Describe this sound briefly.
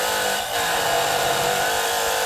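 Corded jigsaw cutting a speaker hole in the sheet-steel lid of an ammo can, running loud and steady.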